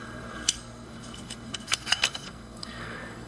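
Small metal parts of a Reichert phoroptor's lens-wheel assembly clicking and tapping as they are handled and fitted by hand. The sharp clicks are scattered, with a quick cluster about one and a half seconds in, over a faint steady hum.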